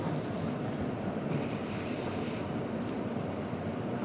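A steady rushing noise, with a short louder sound at the very start.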